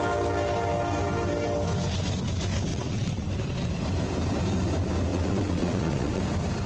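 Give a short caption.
A passing train rumbling steadily.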